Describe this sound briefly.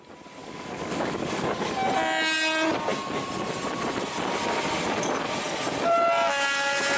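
Electric multiple unit (EMU) suburban train running at speed, heard from its open doorway, with loud wheel and track clatter and rushing air.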